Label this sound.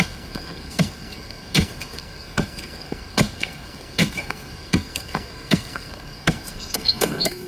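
axe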